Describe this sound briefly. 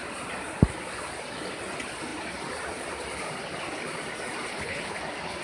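Steady rush of flowing water in a fish hatchery's flow-through incubation system of Weiss jars holding carp eggs.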